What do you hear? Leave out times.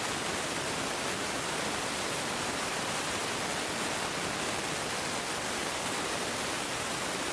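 A steady, even hiss with no bangs, pops or other events in it.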